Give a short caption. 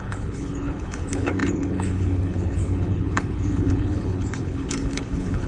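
Plastic wire connectors and cables clicking and rattling as they are handled and pushed up through the bottom of an e-bike frame.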